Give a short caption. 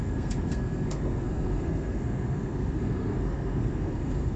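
Steady cabin roar inside an Airbus A320 airliner on its descent, jet engines and airflow heard from a window seat.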